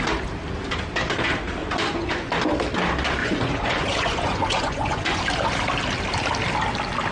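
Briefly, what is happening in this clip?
Water splashing and sloshing in irregular short splashes as hands swish morning glory (water spinach) through a plastic basket of water in a stainless steel sink.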